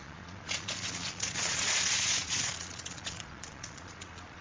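Close-up handling of plastic and paracord water-bottle strap accessories. A single sharp click at the start, then about three seconds of crinkling rustle that is loudest about two seconds in.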